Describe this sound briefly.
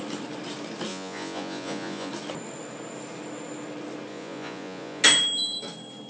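Wire whisk beating egg, sugar and flour batter in a glass bowl, clinking rapidly against the glass.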